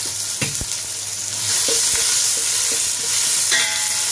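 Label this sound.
frying onions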